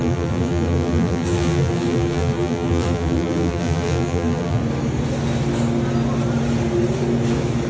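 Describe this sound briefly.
Steady low machine hum of a shop's refrigerated display cases, with a few faint clicks.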